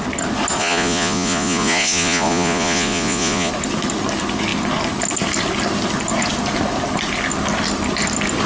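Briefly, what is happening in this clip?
Maltese dogs eating dry kibble from clear plastic bowls: irregular crunching and small clicks of kibble and teeth against the bowls, with a few louder knocks.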